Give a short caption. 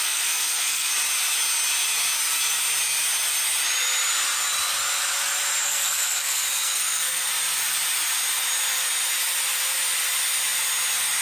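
Electric angle grinder running steadily under load, its abrasive disc grinding rust and pitting off the steel blade of an antique hatchet head.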